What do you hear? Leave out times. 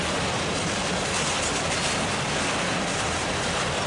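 Freight train of tank cars rolling past close by: the steady rumble and clatter of steel wheels over the rails, with a few brief high-pitched wheel squeals.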